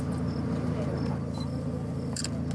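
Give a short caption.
Steady low rumble of Masaya volcano's lava lake churning and degassing in the crater.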